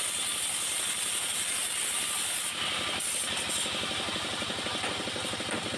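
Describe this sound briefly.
Engine-driven bandsaw sawmill running steadily while its blade saws planks off a coconut palm log.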